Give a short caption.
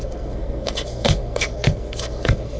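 A stack of Topps Heritage cardboard baseball trading cards being thumbed through by hand, one card at a time.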